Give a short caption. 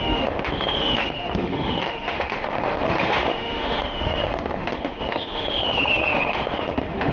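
Fireworks display: a dense, irregular barrage of bangs over continuous crackle and hiss.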